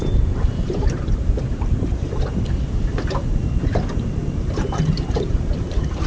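Steady wind noise on the microphone aboard a small open boat, with water lapping against the hull and a few faint clicks and knocks.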